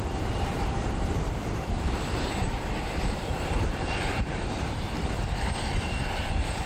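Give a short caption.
Strong wind buffeting the microphone.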